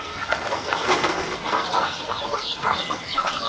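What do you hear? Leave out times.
A steady background of many birds chirping, with chickens clucking, and a few brief louder rustles.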